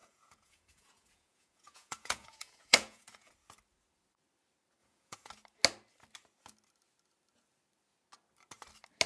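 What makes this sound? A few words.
handling noise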